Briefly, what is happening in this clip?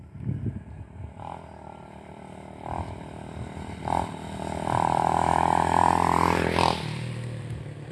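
Motor vehicles passing along the road under a steady engine hum.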